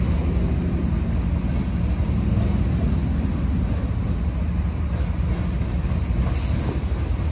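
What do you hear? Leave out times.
Freight train of hopper cars rolling past: a steady low rumble of wheels on rail.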